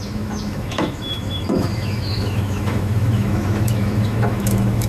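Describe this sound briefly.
Scattered sharp clicks and knocks of hands working the plastic door handle mechanism and its linkage inside a 2016 Toyota Camry's front door.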